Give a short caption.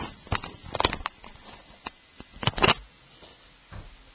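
Small plastic toy figures being handled on a play set, giving clusters of sharp clicks and clatters.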